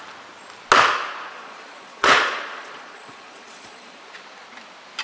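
Two heavy axe blows on plastic felling wedges in a tree's back cut, about a second and a half apart, each a sharp crack that rings out and fades over most of a second. A faint small knock follows near the end.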